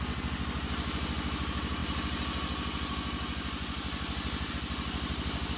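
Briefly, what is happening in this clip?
Band sawmill running steadily, its drive motor pulsing evenly under a continuous high hiss as the blade rips albasia timber into rafter boards.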